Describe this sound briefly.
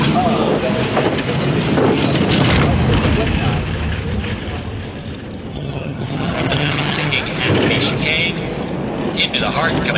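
Four-man bobsled running down an ice track.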